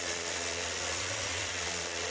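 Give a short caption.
Ford car engine being revved in park for an exhaust backpressure test.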